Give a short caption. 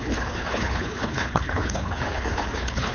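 Pool water splashing and churning steadily as a person kicks their legs at the surface, with a faint steady hum underneath.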